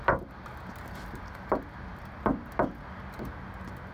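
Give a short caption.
Small ice pellets from freezing rain ticking irregularly on an ice-crusted window ledge.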